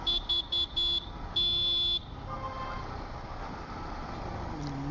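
Vehicle horn beeping in four quick short taps, then one longer beep, over the steady rumble of riding in traffic.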